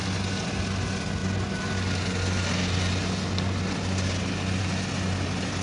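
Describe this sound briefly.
Kubota crawler combine harvester working through ripe rice: its diesel engine and threshing gear run steadily under load as a deep, even drone.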